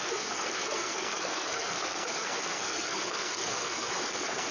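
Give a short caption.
Small rocky mountain creek running over stones, a steady, even trickle and rush of water.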